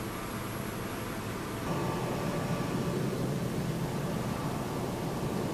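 Steady jet aircraft noise on the tarmac: an even rushing with a faint whine, turning louder and lower about one and a half seconds in.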